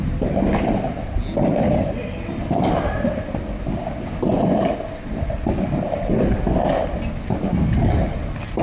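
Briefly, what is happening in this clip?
Padel rally.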